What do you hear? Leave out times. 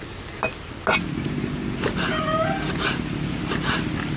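Cleaver slicing and chopping raw pork on a wooden chopping block.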